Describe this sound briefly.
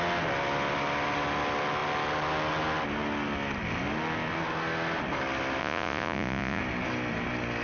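Racing motorcycle engine at hard throttle, heard close to its exhaust. The pitch climbs as it accelerates and drops sharply several times as the rider brakes and shifts down for corners.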